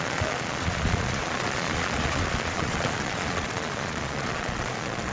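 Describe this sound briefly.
Steady hiss of rain falling on an open pitch, with a few low rumbles underneath.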